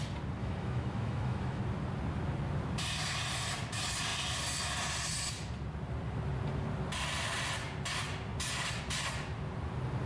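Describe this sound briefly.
Gravity-feed spray gun spraying paint in short passes.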